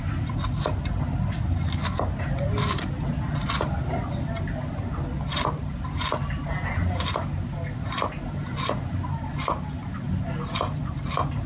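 Cleaver chopping carrot sticks into dice on a wooden chopping board, each stroke a sharp knock on the board. The chops come a few seconds apart at first, then settle about halfway through into a steady run of about one and a half a second.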